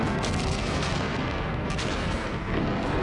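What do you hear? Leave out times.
Battle sounds: dense, continuous gunfire and artillery explosions.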